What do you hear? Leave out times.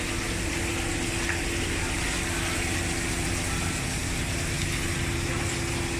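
Steady low hum of a restaurant kitchen at work.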